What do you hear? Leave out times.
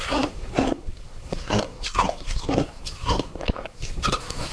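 Thick, fluffy freezer frost crunching as a hand grabs and squeezes it, a quick unbroken run of crunches.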